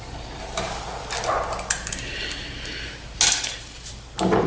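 Metal hand tools and mill parts being handled while the handwheel is loosened: light rubbing and rattling, then a sharp metallic clink about three and a half seconds in.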